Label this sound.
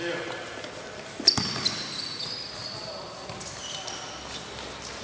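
futsal ball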